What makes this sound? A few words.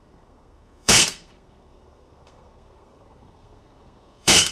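air pistol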